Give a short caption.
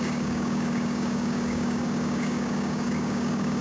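Diesel engines of an asphalt paver and a dump truck running steadily as the truck's bed is raised to tip asphalt mix into the paver's hopper.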